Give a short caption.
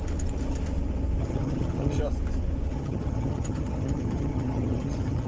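Steady low engine and road rumble of a car being driven, heard from inside the cabin, with two abrupt cuts where the recording is edited.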